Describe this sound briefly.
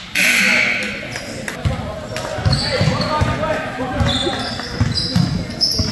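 Basketball game sounds echoing in a gymnasium: a ball bouncing on the hardwood floor, sneakers squeaking and players and spectators calling out.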